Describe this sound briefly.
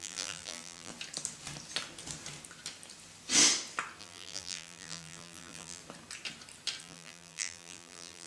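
A cat eating wet food chunks from a stainless steel bowl, with irregular wet smacking and chewing clicks.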